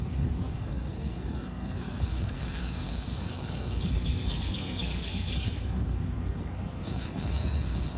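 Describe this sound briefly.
Steady high-pitched buzzing of insects.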